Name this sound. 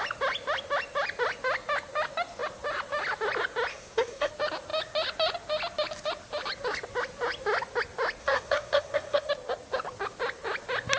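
guinea pig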